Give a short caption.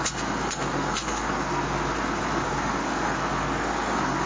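Engine of the boom loader idling steadily with a slow, even pulse.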